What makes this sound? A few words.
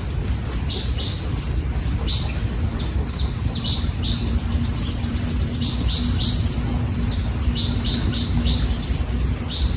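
bird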